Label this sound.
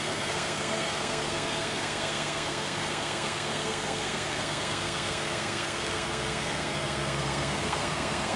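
telescope mount motor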